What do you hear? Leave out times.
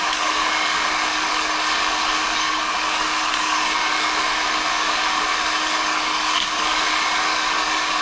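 Electric heat gun running steadily, blowing hot air onto a ball bearing to expand it so it will slide onto the crankshaft. A few light clicks come through over the steady blowing.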